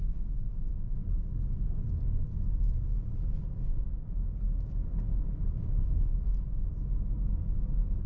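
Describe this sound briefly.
Inside the cabin of a 2019 Audi Q3 with a 2.0-litre four-cylinder diesel and automatic gearbox, driving along: a steady low rumble of engine and road noise.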